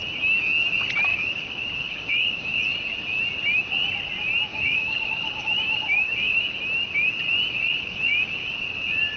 Canada Geese come out of the dark to fly over our heads and into the lake. You can hear the trout jumping and the winnowing of the Snipe overhead. Location, Gareloach Lake, Pictou Co.